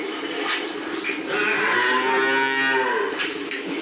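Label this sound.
cow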